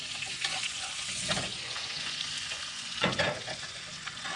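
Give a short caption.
Butter sizzling and spitting in a cast-iron skillet as it browns while venison loins are basted, with a metal spoon scraping and knocking against the pan a dozen or so times at uneven intervals.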